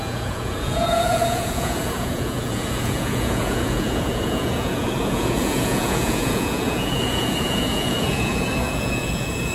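New York City subway train running through an underground station: a steady, loud rumble of wheels on rail, with a few brief high-pitched wheel squeals.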